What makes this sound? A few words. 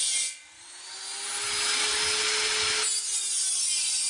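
angle grinder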